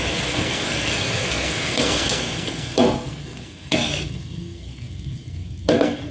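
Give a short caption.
Chicken in thick coconut-milk sauce sizzling in a metal wok.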